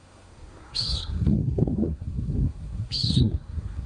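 Common nighthawk giving two nasal, buzzy peent calls about two seconds apart, over a low rumble that runs between and under them.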